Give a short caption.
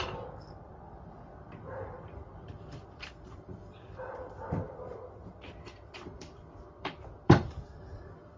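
Scattered clicks and knocks from a paint spray gun, its cup and plastic bottles being handled while the gun is cleaned.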